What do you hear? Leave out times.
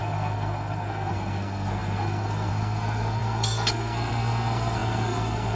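Heavy diesel engine of earthmoving machinery running steadily under load.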